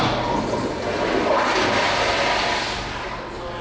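A public restroom toilet flushing with a strong rush of water that builds about one and a half seconds in, then eases off; the flush pressure is pretty good.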